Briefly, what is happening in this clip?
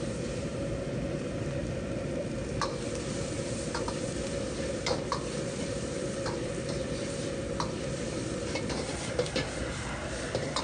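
Chopped peppers, onion and garlic sizzling as they are stir-fried in hot oil in a stainless-steel wok over a gas wok burner, with a steady rush of noise throughout. A metal ladle scrapes and clinks against the wok now and then, as irregular sharp clicks that stand out above the sizzle.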